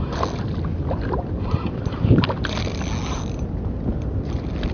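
Spinning reel on an ultralight rod being cranked in short spells, a mechanical gear whir about a second at a time, with one thump a little over two seconds in.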